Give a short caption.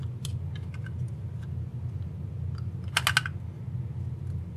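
Small plastic clicks and rattles as the plastic housing of a car's engine start/stop button is handled and pried apart by hand.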